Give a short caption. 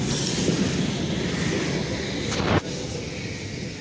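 ED9M electric multiple unit rolling past along a station platform: a steady rumble of the cars, with wheel clicks over rail joints.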